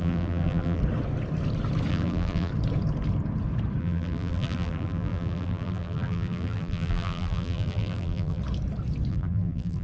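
Shallow water sloshing and splashing around a wading person's legs and a woven bamboo basket being scooped through it, with many small irregular splashes.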